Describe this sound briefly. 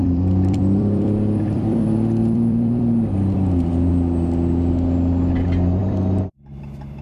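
6.7 L Cummins diesel of a 2014 Ram 2500 with a straight-pipe 5-inch exhaust, heard from inside the cab as the truck accelerates. The engine drone climbs in pitch and drops at each upshift.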